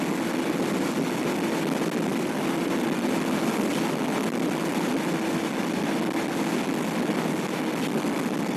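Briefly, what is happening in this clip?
Steady road and engine noise of a car cruising down the highway, heard from inside the cabin, with a faint constant hum under the rush.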